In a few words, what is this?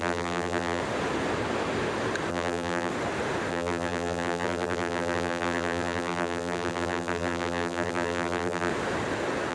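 weir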